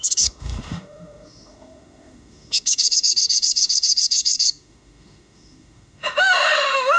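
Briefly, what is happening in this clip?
Sogon bird calling.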